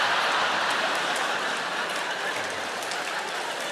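Large theatre audience applauding, a dense, even clatter that slowly fades.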